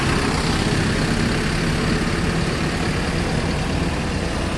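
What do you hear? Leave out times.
City buses pulling away and passing at low speed, their diesel engines running with a shifting rumble.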